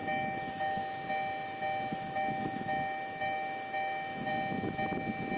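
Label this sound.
level crossing alarm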